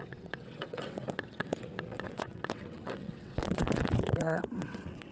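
Irregular clicks, knocks and scraping of a wet rope being hauled and handled by hand aboard an outrigger boat, with a louder, denser clatter about three and a half seconds in.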